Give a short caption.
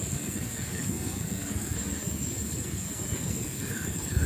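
Outdoor riverbank ambience: a steady low rumble with a thin steady high whine, and short faint bird calls scattered throughout.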